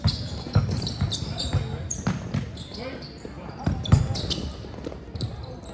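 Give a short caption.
Indoor basketball game: a ball being dribbled and bounced on a gym floor among running footsteps, with indistinct voices of players and onlookers. Short high squeaks come through a few times.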